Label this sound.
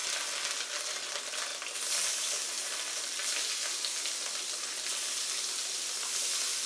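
frying food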